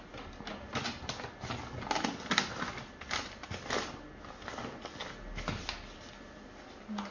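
Thin paper instruction sheet being folded and creased by hand: a run of quick rustles and crackles that thins out about six seconds in.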